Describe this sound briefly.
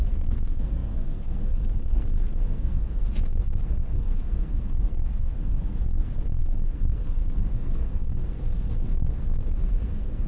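Steady, loud low rumble of a vehicle driving along an open road: road, engine and wind noise, heaviest in the bass.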